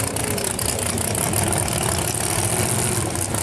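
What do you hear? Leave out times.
1941 Willys drag car's engine revving hard through a burnout.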